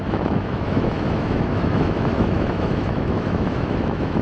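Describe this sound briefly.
Steady wind rush on the microphone of a moving motorcycle, with the motorcycle's engine and road noise underneath.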